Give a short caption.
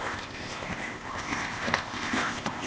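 Hockey skate blades scraping and gliding on ice, swelling and fading as the skaters move, with several sharp clacks of sticks hitting the puck and the ice.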